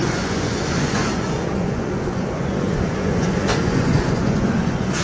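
Steady low mechanical rumble with a short click about three and a half seconds in and another near the end.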